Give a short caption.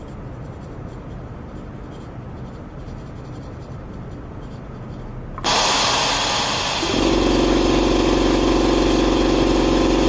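Stainless steel pipe driven by combined audio-frequency and ultrasonic excitation, giving off a steady hum: several low tones under a hiss.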